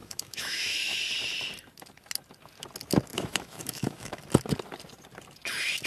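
Small hard-plastic parts of a Takara Rockman EXE Blues Soul action figure clicking and scraping as they are pulled off and fitted together, with two rustles about a second long, one near the start and one near the end.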